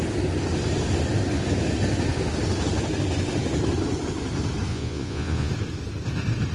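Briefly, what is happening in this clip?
Freight train of CSX hopper cars rolling past on the rails.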